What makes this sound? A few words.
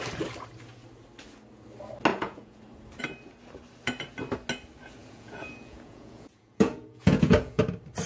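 kitchen tap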